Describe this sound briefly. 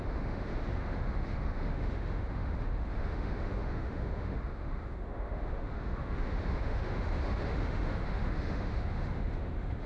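Airflow rushing over the camera microphone of a paraglider in flight: loud, steady wind noise that swells and eases a little.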